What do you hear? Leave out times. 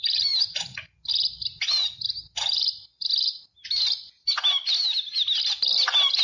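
Small birds chirping rapidly: runs of quick, high chirps broken by short pauses, going on without letup.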